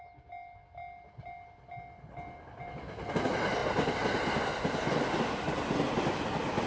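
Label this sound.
train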